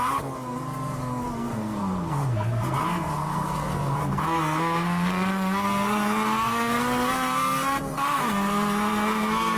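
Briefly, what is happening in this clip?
Mazda RX-7 race car's 13B two-rotor rotary engine at high revs, heard from inside the cockpit. It climbs in pitch through the gears.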